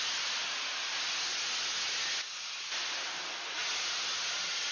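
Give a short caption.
Steam locomotive 70000 Britannia, a BR Standard Class 7 Pacific, letting off steam.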